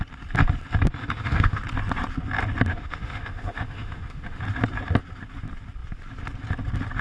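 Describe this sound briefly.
Mountain bike riding over a rough dirt trail: a continuous rumble of tyres and frame, with frequent rattles and knocks from the bike over bumps, and wind on the microphone.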